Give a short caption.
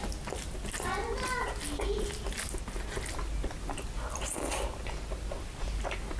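Close-up chewing and lip-smacking of a person eating curry-soaked potato and rice by hand, a run of small wet clicks.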